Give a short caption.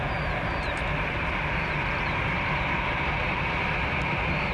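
Airbus A320-214's CFM56 turbofan engines at idle thrust as the airliner taxies: a steady high whine over an even rumbling hiss.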